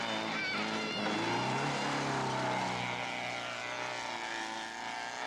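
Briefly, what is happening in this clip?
Rally car engine revving hard at speed.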